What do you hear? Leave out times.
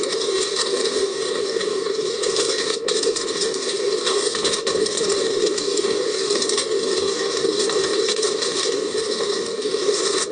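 Stick (MMA) welding arc crackling and sizzling steadily as an electrode burns along a bead on thick steel.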